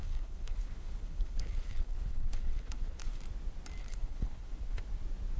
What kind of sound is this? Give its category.
Sound effects > Objects / House appliances